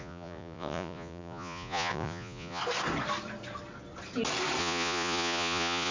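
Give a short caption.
Bathtub spout running to refill a tub.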